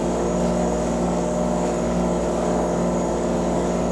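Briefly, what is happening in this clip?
Steady motor hum with several even tones and a faint high whine, unchanging throughout.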